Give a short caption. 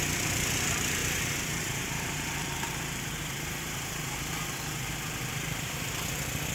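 Several small motorcycles running in a group, their engines giving a steady low hum. People talk faintly over the engines.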